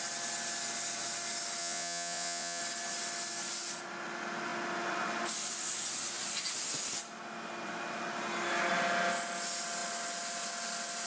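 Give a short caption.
Spiral-twist lathe's electric cutter motor cutting a hollow twist into a rotating wooden spindle: a steady, loud whine with the hiss of the cutter chewing through wood.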